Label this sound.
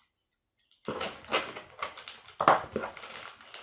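plastic wrapping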